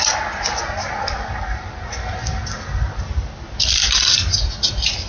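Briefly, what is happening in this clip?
Thick paper origami units rustling and clicking as they are pushed into the pockets of a 3D origami model.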